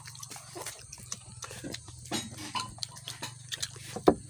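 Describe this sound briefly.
A child chewing and smacking while eating rice by hand from an enamel plate: irregular wet mouth clicks and smacks.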